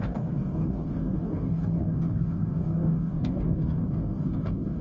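Narrow-gauge replica 0-4-0T steam locomotive running along 19-inch gauge track: a steady low rumble with scattered light clicks.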